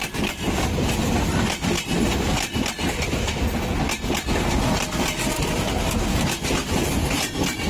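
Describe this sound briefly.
Padma Express intercity passenger coaches passing close by, their steel wheels clattering rapidly and unevenly over the rail joints.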